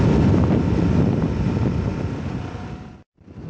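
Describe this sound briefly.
Riding noise from a motorcycle on the move: wind rushing over the microphone with the engine running beneath it.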